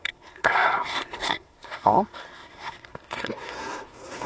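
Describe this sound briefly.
Plastic ration packaging crinkling and being handled as rubbish goes into a bag.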